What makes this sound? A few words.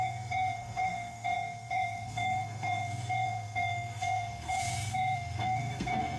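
crossing bell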